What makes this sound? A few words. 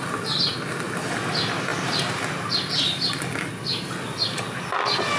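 birds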